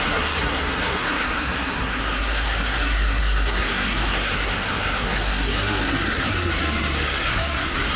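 Road traffic on a wet street: cars passing with tyre hiss, over a low wind rumble on the microphone. It swells about three seconds in and again near the end.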